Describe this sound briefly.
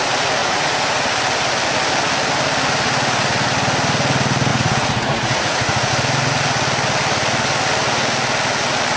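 Ground fountain firework burning, a steady loud hiss of spraying sparks.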